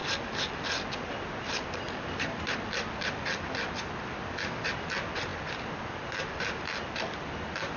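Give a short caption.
Red onions being sliced by hand against a knife blade.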